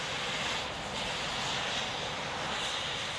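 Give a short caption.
Eurofighter Typhoon's twin EJ200 turbofans running at low taxi power: a steady high-pitched jet whine over a continuous rushing noise.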